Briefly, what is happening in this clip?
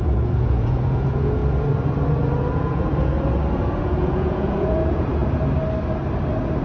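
Interior running noise of an Alstom Citadis tram in motion: a steady low rumble from the wheels and running gear.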